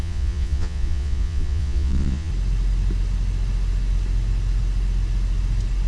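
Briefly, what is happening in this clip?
Steady low rumble inside a Honda Pilot's cabin, with a few faint clicks.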